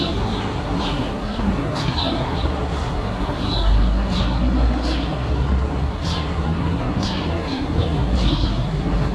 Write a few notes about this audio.
A Saturday afternoon in Berlin-Kreuzberg